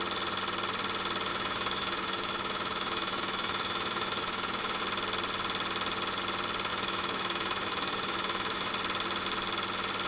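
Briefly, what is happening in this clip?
Steady hiss and hum with a high whine, unchanging and without any separate events.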